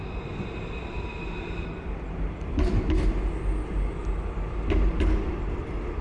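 Tram passing close by with a low rumble and two quick pairs of sharp wheel clacks on the track, about two and a half and four and a half seconds in.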